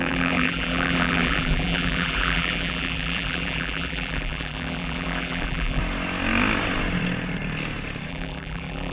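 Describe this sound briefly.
Motocross dirt bike engine revving up and down as the rider accelerates and backs off through corners, picked up by a helmet camera with wind rushing over the microphone.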